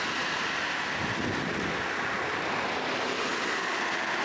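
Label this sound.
car traffic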